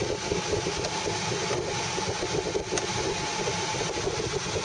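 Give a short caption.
Steady car engine and road noise heard from inside the cabin of a slowly moving car.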